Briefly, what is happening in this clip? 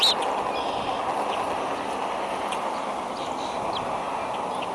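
Scattered short, high bird chirps over a steady rushing background.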